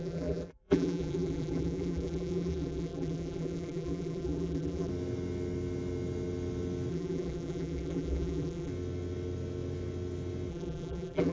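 Airliner cabin noise in flight: a steady engine drone with a deep rumble and a few steady hum tones. It cuts out for a split second just under a second in, and shifts slightly near the end.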